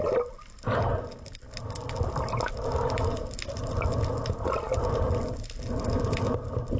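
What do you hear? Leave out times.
Muffled underwater water noise picked up through a camera housing while swimming: a continuous low rush and gurgle of water with scattered knocks.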